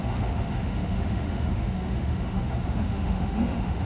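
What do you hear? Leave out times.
Osaka Metro subway train running through a tunnel, heard from inside the front car: a steady low rumble of wheels on rail, with a few faint clicks.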